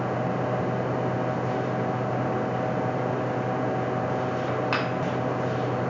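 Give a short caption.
Steady electric hum of running workshop equipment: a constant drone with a few held low tones under an even hiss.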